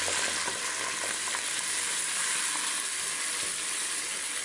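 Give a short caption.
Raw chicken pieces going into hot ghee with browned onions.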